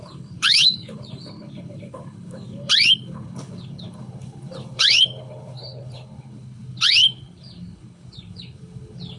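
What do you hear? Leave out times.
Female canary calling to males. A couple of short double chirps come first.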